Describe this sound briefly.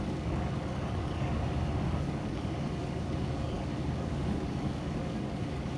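Steady low rumble.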